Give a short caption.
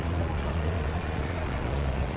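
Street ambience of a busy road: a steady low rumble of passing traffic, with faint voices in the mix.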